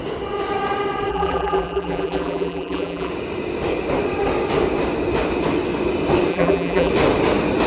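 R211 subway train running through an underground station without stopping. A steady pitched tone with several overtones sounds for the first couple of seconds. Then the wheels clatter rapidly over the rail joints, growing louder as the cars go by.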